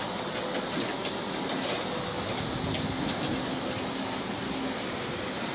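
Steady rushing noise of fast-flowing floodwater surging through a street, with a few faint clicks near the middle.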